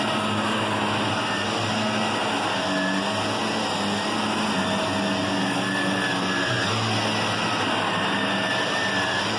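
Shark upright vacuum cleaner running steadily while being pushed over carpet, a continuous motor-and-suction noise with small shifts in pitch.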